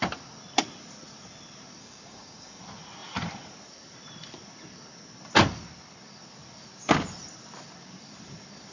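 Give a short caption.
Pickup truck doors being opened and shut: a few clicks and thuds.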